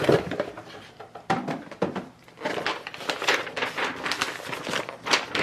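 Cardboard doll box being opened, with its tissue-paper wrapping rustling and crinkling in an irregular run of rustles as it is pulled back.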